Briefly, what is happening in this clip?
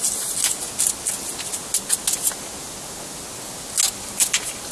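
A knife cutting green grapevine shoots on a wooden board, along with small tools being handled.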